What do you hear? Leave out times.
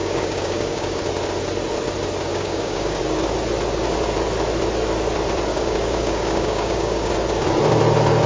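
Mitsubishi Triton 4D56 four-cylinder common-rail turbo-diesel idling while the ECU runs a small injection quantity relearn. The engine note shifts as the ECU varies rail pressure and injection timing cylinder by cylinder.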